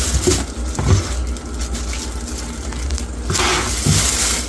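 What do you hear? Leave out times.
Scattered light clicks and knocks with a soft rustle, from plastic food containers and their lids being handled.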